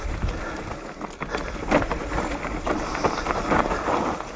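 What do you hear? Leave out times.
Mountain bike running down a dirt singletrack: the tyres roll over dirt and dry leaves, the bike rattles and knocks over bumps, and a low rumble runs underneath.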